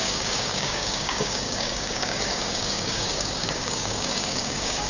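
Pork tenderloin sizzling steadily in melted butter in a stainless steel frying pan, with a few faint clicks as a metal spoon bastes the meat with the hot butter.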